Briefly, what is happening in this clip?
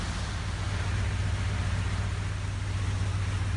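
Passenger ferry's engines droning steadily.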